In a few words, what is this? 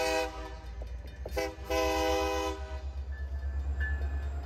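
train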